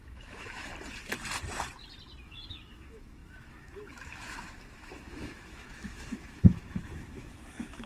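Water splashing and sloshing as a person wades in shallow river water and drags a large driftwood log, with louder splashes about one and a half seconds in. A single sharp knock about six and a half seconds in is the loudest sound.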